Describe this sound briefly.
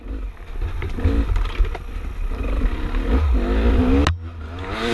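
Dirt bike engine revving up and down again and again as the bike is ridden along a twisting trail, with sharp clacks and knocks scattered through it and a heavy low rumble of wind on the helmet camera.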